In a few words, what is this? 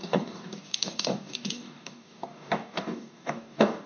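battery cover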